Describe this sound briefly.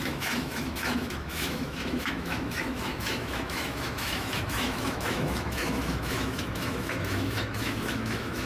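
Milk squirting by hand from a Holstein cow's teats into a pail, in quick uneven spurts.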